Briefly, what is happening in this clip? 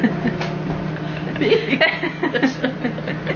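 Two women laughing, short giggles and bits of voice, over a steady low hum.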